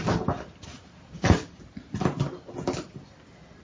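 Paper and craft tools being handled on a cutting mat: several short rustles and scrapes, with a sharper knock about halfway through.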